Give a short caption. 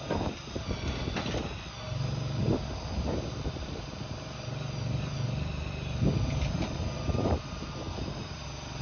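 A piggyback forklift's engine running as it moves a portable shed, with repeated clanks and knocks over the low engine hum.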